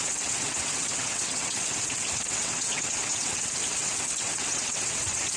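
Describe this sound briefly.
Steady rain falling on a waterlogged garden, a dense hiss of drops pattering into flooded furrows and wet soil.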